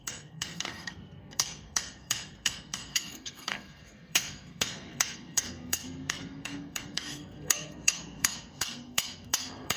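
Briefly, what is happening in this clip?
Hand hammer beating a hot steel axe head on an anvil.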